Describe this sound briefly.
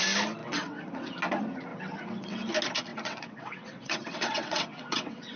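Wooden slats of a small frame knocked and handled on a wooden workbench.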